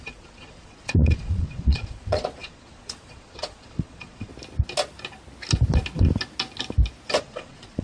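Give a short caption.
Irregular light metallic clicks and ticks from a T20 Torx bit screwdriver backing a screw out of an automatic-transmission valve body's spring-loaded end plate, along with the tool and the metal parts being handled.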